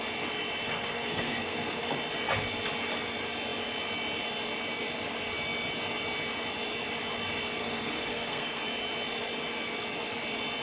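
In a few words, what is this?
computer fan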